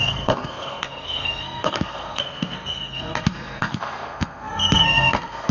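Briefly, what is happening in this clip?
Fireworks going off: sharp bangs and crackles at irregular intervals.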